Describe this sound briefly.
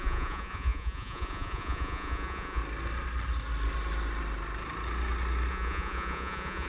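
Go-kart engine running hard on track, recorded on board, its note dropping briefly and picking up again several times as the kart takes a series of corners, over a heavy low rumble.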